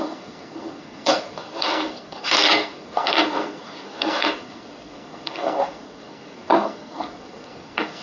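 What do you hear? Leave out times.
Painted wooden shape blocks clacking against each other, the wooden peg board and the tabletop as a toddler picks them up and sets them down. The knocks come irregularly, one or a few at a time with short pauses between.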